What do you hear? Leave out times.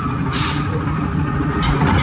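Peterbilt 320 garbage truck with an Amrep automated side-loader body.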